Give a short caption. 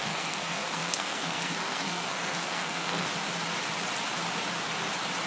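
Steady rain falling, an even hiss of rain on the street.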